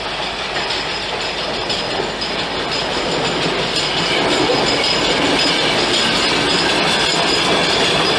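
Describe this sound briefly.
LMS Jubilee class 4-6-0 steam locomotive 45596 'Bahamas' running past on the platform road.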